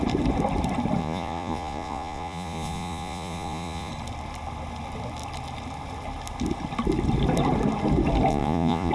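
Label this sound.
scuba bubbles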